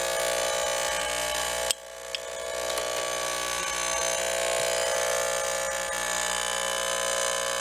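Saeco Incanto S-Class Sirius espresso machine's vibratory water pump running with a loud, steady buzz, pumping toward the steam wand to ventilate (prime) the water circuit, which the owner cannot get to clear. The buzz drops suddenly about one and a half seconds in, builds back up, and cuts off near the end.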